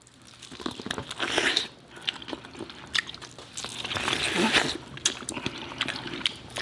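Two people biting kernels off corn on the cob and chewing, with many short clicks in bursts as the kernels break off.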